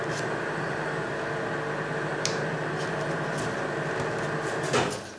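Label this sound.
appliance hum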